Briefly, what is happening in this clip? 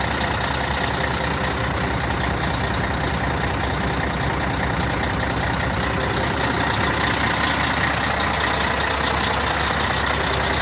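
Caterpillar C-15 ACERT diesel in a 2005 Peterbilt 379 idling steadily on a cold morning while building air pressure.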